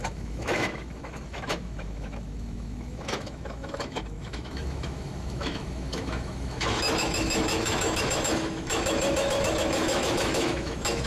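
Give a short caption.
Hydraulic breaker on a Volvo EC210D excavator hammering a block of concrete pile offcut with rapid, evenly spaced blows.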